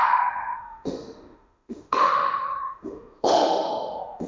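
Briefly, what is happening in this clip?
Pickleball paddles striking a plastic pickleball in a rally: four loud, ringing pocks that echo off the gym walls, with lighter knocks in between.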